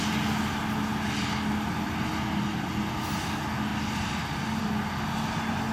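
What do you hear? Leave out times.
Claas self-propelled forage harvester running steadily while chopping standing corn for silage.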